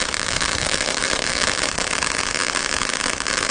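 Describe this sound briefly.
Kimbolton Glittering Gemstones combination firework fountain burning: a steady rushing hiss of sparks thick with crackles.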